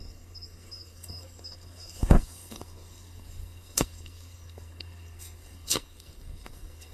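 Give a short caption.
A hand hoe chopping into garden soil.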